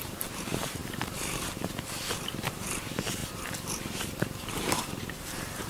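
A cat purring steadily while its fur is brushed with a rubber grooming brush, the strokes adding a soft scratching and a few light clicks.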